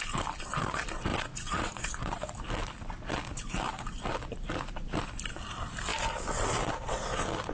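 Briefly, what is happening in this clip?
Close-up biting and chewing of hard frozen, blue-coloured ice.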